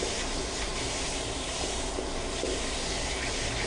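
Stainless steel push-button drinking fountain running, a steady hiss of water, with one faint click about two and a half seconds in.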